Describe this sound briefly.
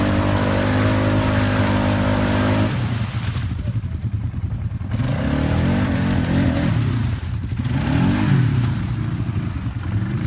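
ATV engine revving hard as the quad churns through a deep mud hole with its wheels spinning.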